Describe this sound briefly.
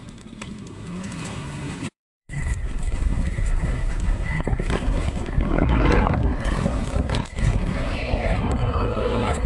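Off-road vehicle engine revving up and down in slow swells as it rides over sand dunes. After a short dropout, a loud, steady rushing noise of riding with wind on the microphone takes over.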